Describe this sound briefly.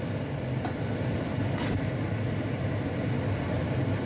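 Mixed vegetable curry cooking in a frying pan: scattered pops and clicks over a steady low hum.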